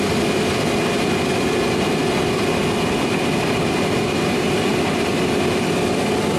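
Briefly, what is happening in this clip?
Steady machine noise: a continuous hum with a couple of held whining tones, unchanging throughout.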